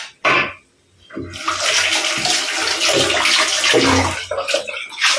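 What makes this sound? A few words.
water tap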